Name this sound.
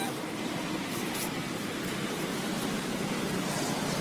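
monkey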